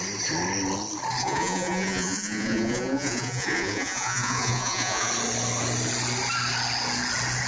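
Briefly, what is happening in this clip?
Toyota Hilux pickups drifting: engines revving up and down with tyres screeching and skidding.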